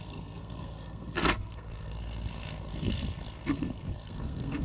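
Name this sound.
aircraft engine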